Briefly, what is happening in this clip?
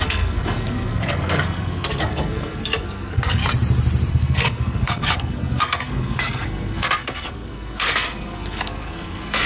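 Batter sizzling in small pans on a gas stove over a low rumble.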